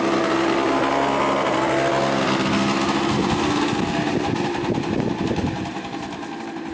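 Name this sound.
scooter engine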